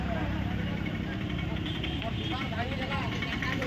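Steady low engine hum, as of a vehicle idling, under faint background chatter of a crowd.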